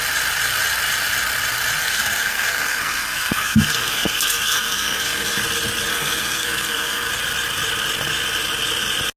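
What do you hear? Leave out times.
Small electric motor of a 1988 Hallmark Country Express light-and-motion ornament running with a steady whir as its miniature train circles the track.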